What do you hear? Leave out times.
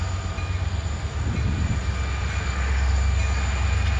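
Three EMD six-axle diesel locomotives, an SD40M-2 and two SD40-2s, pulling a freight train with a steady low rumble that grows slowly louder as they approach.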